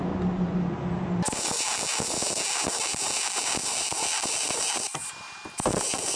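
Wire-feed welder arc crackling and hissing while welding a steel bracket: one steady bead of about three and a half seconds starting near one and a half seconds in, then after a short pause a second burst of welding near the end.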